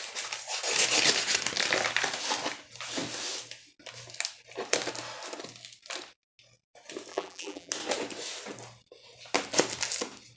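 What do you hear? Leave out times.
Brown paper and cardboard packaging of a mailed parcel being torn open and crinkled by hand, in irregular runs of ripping and rustling with short pauses.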